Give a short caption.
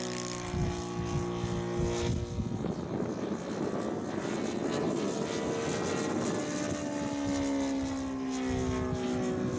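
Saito FG30 single-cylinder four-stroke gasoline engine running in flight on a radio-controlled Hawker Hurricane model. Its pitch rises and falls several times as the plane makes its passes.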